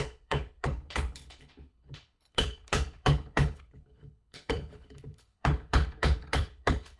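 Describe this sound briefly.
Steel hammer striking a wood chisel as it cuts into a wooden axe-handle blank held in a vise.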